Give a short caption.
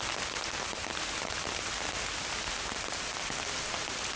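Steady rain falling, with many sharp close drop hits scattered through a constant hiss.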